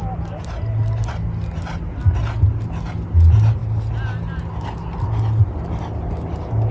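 A horse's hooves striking the sand arena footing in an irregular run of light beats. Under them a low rumble of wind on the microphone comes and goes, with faint voices in the background.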